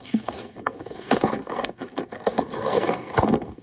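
Hands handling a clear plastic toy package, its plastic case clicking, crackling and scraping, with one loud click about three and a half seconds in.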